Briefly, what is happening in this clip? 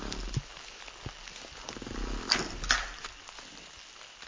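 Steady heavy rain falling through the forest.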